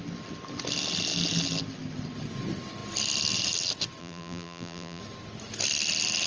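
Cordless power driver driving screws through a tactile indicator mat into concrete, in three short bursts of just under a second each, about two seconds apart.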